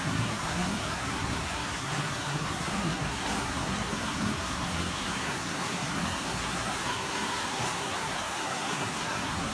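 Flash floodwater rushing through a street in a loud, steady torrent, with a deep churning rumble underneath.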